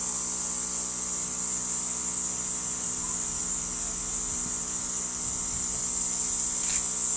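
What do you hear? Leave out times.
Airbrush makeup compressor running with a steady hum, and the airbrush gun hissing air as it sprays.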